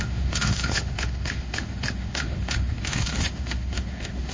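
Small antique gas engines running, with a rapid even clicking, about four or five a second, over a low steady engine rumble.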